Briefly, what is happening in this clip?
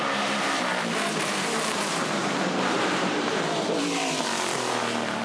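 Vintage race car engines: a steady engine note runs throughout.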